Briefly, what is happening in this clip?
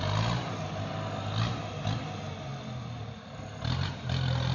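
Kubota M95 tractor's diesel engine running steadily as the tractor works through mud.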